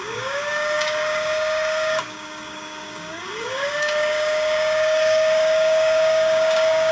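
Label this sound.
stepper motor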